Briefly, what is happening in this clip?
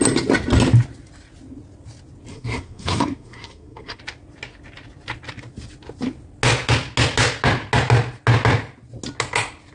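Plastic housing parts of a Makita GA9020 angle grinder being handled and pressed together by hand while the switch and rear handle are fitted.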